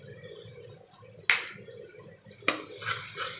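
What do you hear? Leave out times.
Flat metal spatula scraping and knocking against a pan while stirring ground spices into frying onions.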